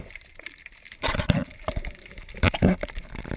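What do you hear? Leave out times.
Water sloshing and gurgling around a snorkeler as he dives, heard muffled through an underwater camera.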